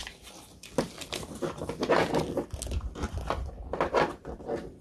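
Paper crinkling and rustling in short, uneven crackles as a long accordion-folded paper collector's guide is pulled open.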